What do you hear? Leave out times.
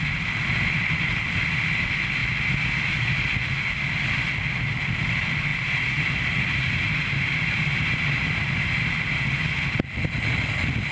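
A sled sliding fast over a snow-covered street: a steady hissing scrape over the snow, with wind rushing over the microphone.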